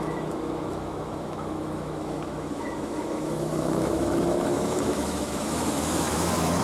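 Small car's engine and tyres approaching at low speed. It grows louder as the car crosses the railway tracks about three and a half to four and a half seconds in, then turns into tyre hiss as it passes close by.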